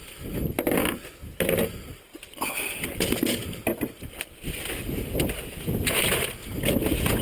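Clunks, knocks and scrapes of hunting gear being loaded into a pickup's bed: a shotgun laid in and plastic coolers shifted. A steady low rumble runs underneath.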